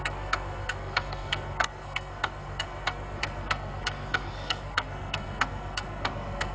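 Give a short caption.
Coach's Detroit Diesel Series 60 engine idling with a steady low drone, heard from the driver's area.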